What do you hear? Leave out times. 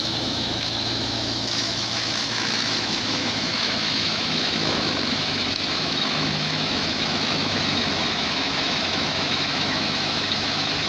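Belt-driven hammer mill running steadily while dry maize stalks are fed in and shredded: a loud, steady noise over a low hum from its drive.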